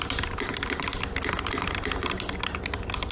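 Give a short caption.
Fast, continuous typing on a custom mechanical keyboard: a QXP case with a brass plate, Novelkeys Cream linear switches lubed with Tribosys 3204 and fitted with switch films, and GMK doubleshot keycaps.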